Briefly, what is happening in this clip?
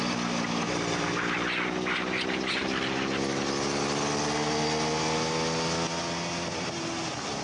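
Onboard sound of a KTM RC390's single-cylinder engine at speed on a race track, over wind rush. The revs climb hard under acceleration and fall away into the corners several times.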